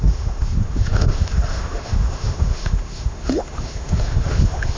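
Wind buffeting the microphone in an irregular low rumble, with shallow sea water lapping around the rocks.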